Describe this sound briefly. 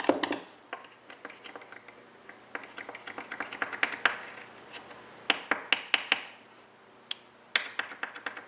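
Small metal parts clicking and tapping as a spring-loaded Allen-key bed probe is handled and adjusted. The clicks come in clusters.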